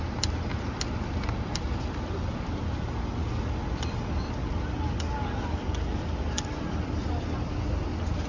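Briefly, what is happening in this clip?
Outdoor city night ambience: a steady low rumble, like traffic, with faint voices and a few light ticks.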